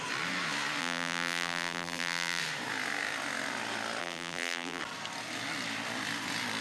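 Several motocross bike engines revving, their pitch rising and falling with the throttle as the bikes accelerate through the corners.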